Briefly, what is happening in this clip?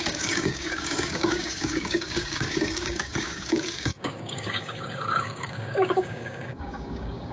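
A long spoon stirring lemonade with ice in a large glass drink-dispenser jar, with quick irregular clinks against the glass for most of the time.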